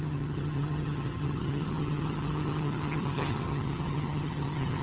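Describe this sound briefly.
GMC heavy-duty pickup truck's engine running steadily as it pulls a loaded boat trailer up a boat ramp.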